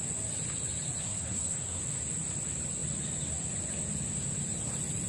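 Steady, high-pitched insect drone that holds one note without a break, over a faint low rumble.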